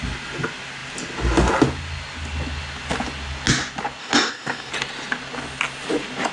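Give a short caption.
Scattered clicks, taps and rattles of small parts being handled on a workbench, including a clear plastic compartment box of heat-shrink tubing being opened and picked through.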